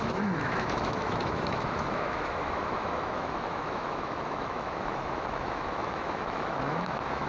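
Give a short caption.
Heavy rain falling steadily onto a flooded street, with water running over the road.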